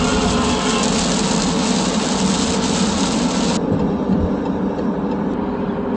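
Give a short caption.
Steady road and engine noise of a car driving at highway speed, heard from inside the cabin.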